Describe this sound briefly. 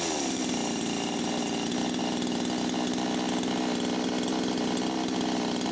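Gasoline two-stroke chainsaw running. The throttle is blipped over and over, so the engine revs up and falls back many times.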